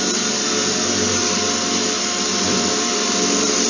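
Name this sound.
power tool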